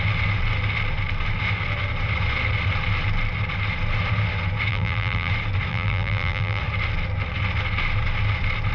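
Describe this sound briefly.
Steady low car engine drone with tyre and road noise, heard from inside the car's cabin while cruising.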